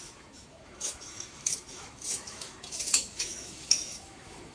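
Scissors cutting through blouse lining fabric: about eight short, crisp snips, unevenly spaced.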